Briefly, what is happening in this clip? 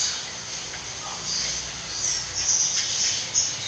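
Hill myna calling: a string of short, high chirps.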